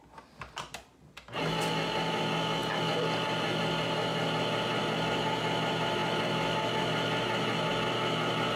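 Electric can opener: a few light clicks, then about a second in its motor starts and runs with a steady hum, cutting the can.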